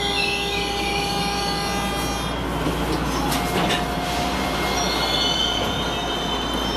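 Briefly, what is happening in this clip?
Interior running sound of a Hawker Siddeley H5 subway car.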